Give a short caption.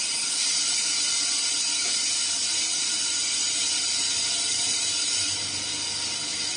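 Coffee beans pouring from the hopper into a coffee roaster's rotating drum.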